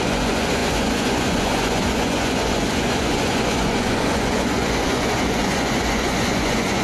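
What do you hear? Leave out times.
Ghaghari waterfall: water falling from a great height into the gorge below, a loud, steady rushing noise.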